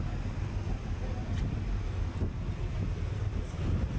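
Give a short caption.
Steady low rumble aboard a moving cruise boat under way: the boat's engine drone mixed with wind buffeting the microphone.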